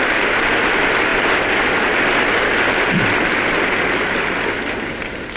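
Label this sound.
applause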